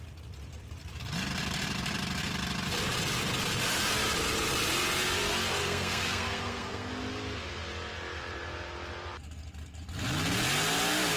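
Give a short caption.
Drag racing cars accelerating hard, engines revving up in rising sweeps that step as they change gear, several times over.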